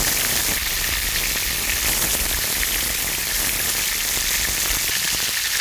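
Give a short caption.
Pork belly frying on a cast-iron cauldron lid (sotttukkeong): a steady sizzle of hot fat with fine crackling and spitting.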